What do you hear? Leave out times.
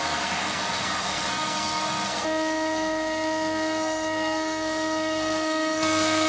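Sandblasting cabinet in use: the steady hiss of the air-driven blast gun throwing abrasive, with a motor hum underneath. The sound shifts in level and tone at several cuts.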